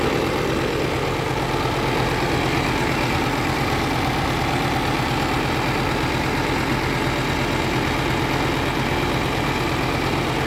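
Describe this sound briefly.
Scania P360 tractor unit's diesel engine idling steadily with the cab tilted forward and the engine bay open.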